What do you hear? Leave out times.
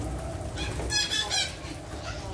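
A large flock of parakeets calling at once: a continuous chatter of shrill, repeated screeches, with louder bursts of calls several times, and wings flapping as birds take off.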